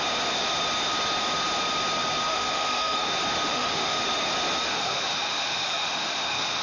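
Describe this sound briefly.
Steady rushing noise of jet aircraft on a ship's flight deck.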